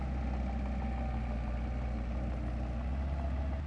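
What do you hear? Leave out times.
Heavy diesel engine of earthmoving machinery running steadily, with small shifts in pitch and a few brief dips in level as the load changes.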